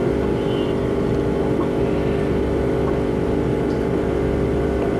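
Steady low background hum with a few faint held tones in it: room tone, with no distinct sound events.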